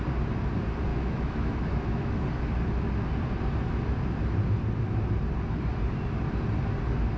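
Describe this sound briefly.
Interior of an LA Metro light rail train running between stations: a steady rumble of wheels on track and traction motors, with a faint hum.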